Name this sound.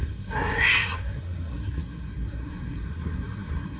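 cat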